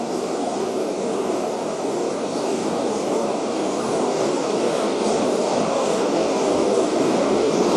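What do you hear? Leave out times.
Steady rush of a fast whitewater river.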